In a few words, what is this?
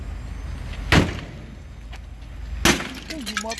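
breaking glass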